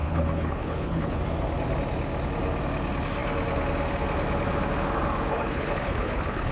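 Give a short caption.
Tow truck engine running at a raised 1100 rpm to drive the PTO hydraulic pump while the flatbed tilts up: a steady low drone.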